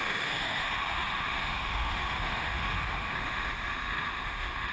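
Steady rush of wind over a hand-held camera's microphone as it is carried on a moving bicycle, swelling slightly about half a second in.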